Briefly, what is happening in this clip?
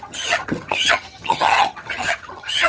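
Farm chickens squawking and clucking in alarm as they are caught and held by the legs.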